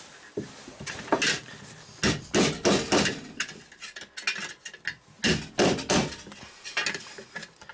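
A hammer striking a nail in a series of uneven blows, driving it into the rubber sole of a safety boot toward the steel plate inside.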